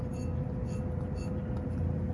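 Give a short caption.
Cat licking an emptied food bowl clean.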